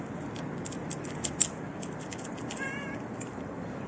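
A cat gives one short, wavering meow about three seconds in, over a run of sharp clicks and ticks, the loudest about one and a half seconds in.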